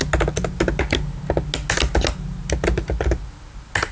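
Computer keyboard typing: a quick run of keystrokes for about three and a half seconds, then a few single key presses near the end.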